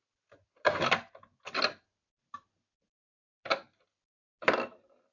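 The plastic cabinet of an Electro Brand 327K portable black-and-white CRT TV being pried apart by hand: a series of short cracks and creaks from the shell and its snap clips, four louder ones among several faint clicks.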